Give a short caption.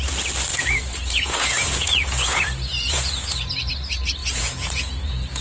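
Small birds chirping, a rapid scatter of short high chirps and quick runs of notes, over sharp crackles from steps through dry leaves and a steady low rumble.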